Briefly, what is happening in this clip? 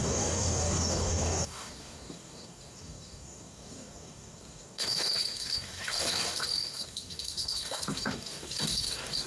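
Wetland nature ambience: a steady high insect buzz with short falling bird-call phrases.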